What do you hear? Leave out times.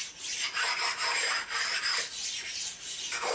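A precision ground bench stone is stroked rapidly back and forth along the cast-iron ways of an Atlas 10F lathe, making a dry rasping scrape. The stone is polishing the ways and knocking down dings and raised spots. The scraping stops briefly a few times.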